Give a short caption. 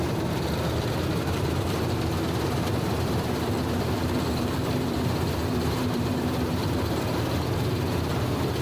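Combine harvester running steadily at working speed while cutting ripe rice: its engine and header and threshing machinery make one loud, unbroken drone, heard close from the driver's seat.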